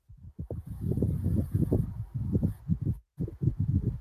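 Loud, muffled rubbing and bumping of a phone's microphone as the phone is handled, with short irregular pulses and a brief break about three seconds in.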